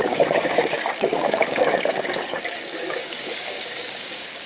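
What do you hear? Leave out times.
A scuba diver breathing underwater through a regulator: a short hiss on each inhale.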